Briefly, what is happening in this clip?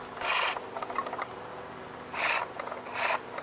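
Skew chisel cutting a maple spool blank on a foot-powered pole lathe.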